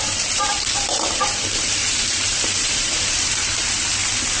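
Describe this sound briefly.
Vegetables sizzling in hot oil in a steel kadai while cooked rice is tipped in from a steel vessel and pushed off with a steel ladle.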